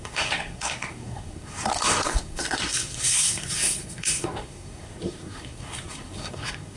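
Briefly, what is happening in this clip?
Small plastic pots of glitter and sequins being handled: lids clicking open and shut, and glitter shaken and sprinkled out onto slime. The sound is a scatter of irregular crackling clicks and rattles.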